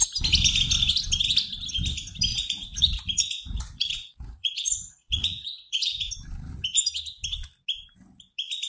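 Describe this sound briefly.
A mixed flock of European goldfinches, males and females, twittering in a dense, rapid chatter of high chirps.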